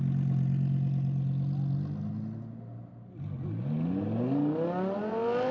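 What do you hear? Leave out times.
Audi R8 GT's 5.2-litre V10 through a Larini aftermarket exhaust: a short rev blip.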